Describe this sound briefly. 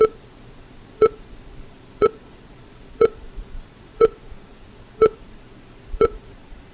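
NVDA screen reader's installer progress beeps.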